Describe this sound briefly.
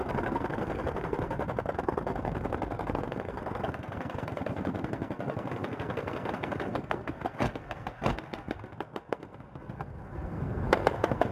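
Helicopter rotor and engine noise at a distance.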